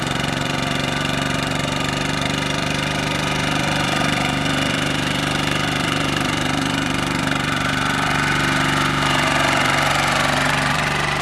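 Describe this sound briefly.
Two-wheel walking tractor's single-cylinder diesel engine running steadily with an even chugging tone as it pulls a loaded trailer through mud.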